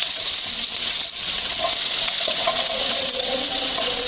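Chunks of onion, capsicum and tomato sizzling in a little oil in a nonstick pan as they are stir-fried with a silicone spatula: a steady frying hiss with a light tap or scrape now and then.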